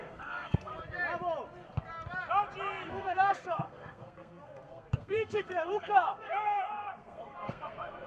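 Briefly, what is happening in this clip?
Men's voices shouting and calling out across an open football pitch during play, in bursts with short lulls, with a few sharp knocks of the ball being kicked.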